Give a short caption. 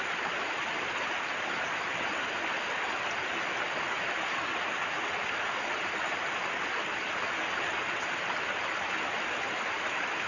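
Steady, even rushing outdoor background noise with no separate events.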